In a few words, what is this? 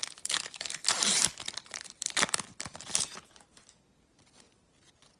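card pack wrapper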